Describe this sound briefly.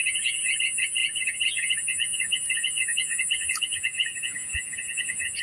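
Insects trilling steadily in a fast, high-pitched pulse, with short bird chirps scattered over it.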